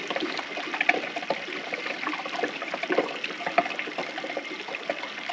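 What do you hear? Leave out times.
Coolant being sucked through a vacuum refill tool's hose into an engine cooling system held under vacuum: a faint, steady crackling trickle of flowing liquid.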